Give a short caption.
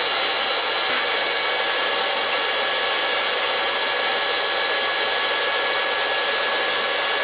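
Dense, steady chorus of tropical rainforest insects at night, many high, even trills layered together. A few soft clicks and knocks of things being handled come through it.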